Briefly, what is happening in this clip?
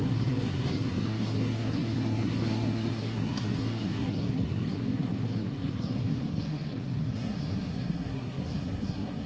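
A steady low engine drone that rises and falls slowly in pitch.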